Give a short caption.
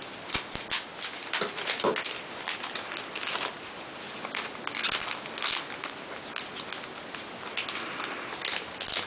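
Yu-Gi-Oh booster-pack wrappers crinkling and tearing as packs are opened and the cards handled, in scattered short crackles and clicks.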